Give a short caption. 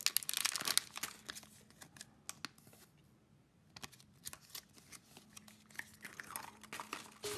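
Foil and plastic wrappers crinkling and tearing in bursts as surprise eggs and their plastic toy capsules are unwrapped by hand, with a few sharp plastic clicks.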